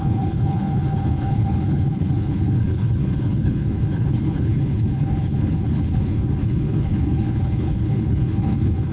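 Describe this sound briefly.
Boeing 777-300ER's GE90-115B turbofan engines at takeoff thrust, heard from inside the cabin: a loud, steady rumble with a thin steady whine over it, through the takeoff roll and liftoff.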